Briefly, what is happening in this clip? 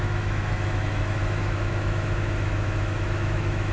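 Truck engine running at a steady idle, a constant low hum with no change in speed.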